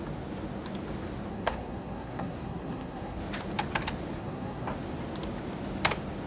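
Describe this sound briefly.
Computer keyboard keys tapped one at a time, a dozen or so separate keystrokes at an uneven pace, over a steady low hum.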